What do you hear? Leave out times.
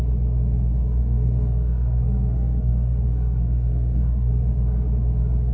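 Refrigerator running with a steady low hum, heard from inside the closed fridge, with a few faint clicks scattered through.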